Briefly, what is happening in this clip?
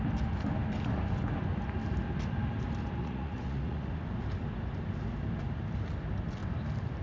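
Footsteps on a path strewn with dry fallen leaves, a run of short irregular crunches and clicks over a steady low rumble.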